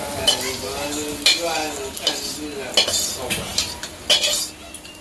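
A metal spatula scraping and knocking against a kadai as fried small fish are scooped out into a steel bowl, over the sizzle of hot oil. Four sharp knocks stand out, the loudest near the end.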